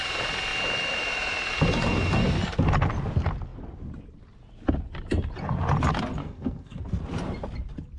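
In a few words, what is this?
kayak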